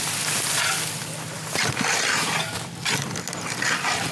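Dry straw crackling and crunching as a pitchfork is driven into a straw-covered compost heap and levers up the dark compost beneath, in several strokes, the loudest about two seconds in.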